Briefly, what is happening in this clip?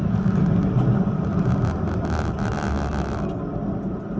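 71-931M Vityaz-M low-floor tram running along its track: a steady rumble of wheels on rail and traction drive.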